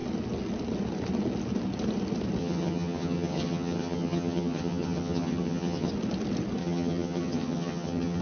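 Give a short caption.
Rain falling on a car's windscreen and body, heard from inside the car: a steady low rush with scattered sharper taps of drops hitting the glass.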